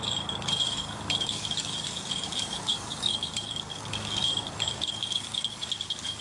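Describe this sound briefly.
Metal picks clicking and tapping rapidly and irregularly against a takoyaki grill pan as the balls are turned in their moulds.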